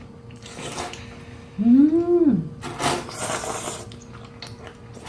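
Udon noodles slurped off chopsticks: a short slurp about a second in, then a longer, louder slurp around three seconds in. Between them, about two seconds in, a brief 'mmm' hum of enjoyment that rises and falls in pitch, the loudest sound.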